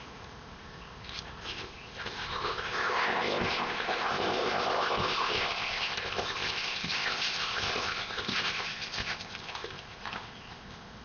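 Wet mixed concrete sliding and slopping out of a plastic bucket into a post hole, with a few sharp knocks. It builds up about one and a half seconds in and tails off near the end.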